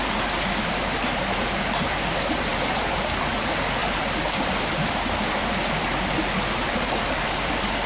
Soundscapes > Nature
Sound of the river flowing and waterfall at the beck in Keighley, West Yorkshire